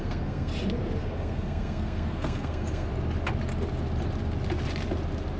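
City bus engine idling steadily at a stop. A short beep sounds right at the start, and a few light clicks follow.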